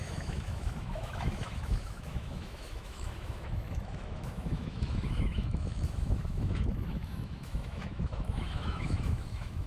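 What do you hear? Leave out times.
Wind buffeting the microphone over open water, with scattered clicks and short whirs from a spinning reel as a fish is played on the line.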